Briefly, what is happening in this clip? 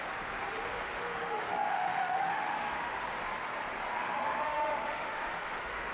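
Audience applauding steadily and without a break.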